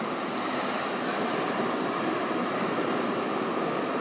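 Stadtbahn light-rail train running in the tunnel before the station, a steady rumble that grows slightly louder as it approaches.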